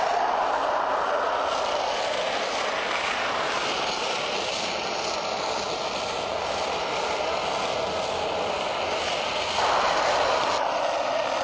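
Steel ball-bearing wheels of a downhill rolimã cart rolling fast on asphalt: a steady grinding roar that gets louder for about a second around nine and a half seconds in.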